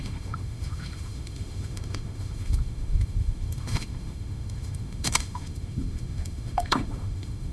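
Water dripping and splashing as a gill net is hauled by hand out of a pond over the side of a wooden boat, with a fish splashing as it comes up in the net. A few short sharp splashes stand out over a low steady rumble.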